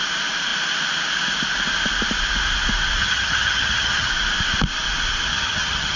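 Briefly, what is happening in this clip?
Waterfall cascades rushing steadily, with a few brief knocks.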